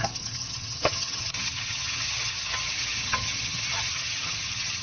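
Chopped red onions sizzling in hot mustard oil in a non-stick pot as a spatula stirs them, with a few light clicks of the spatula against the pan. The sizzle grows louder about one and a half seconds in.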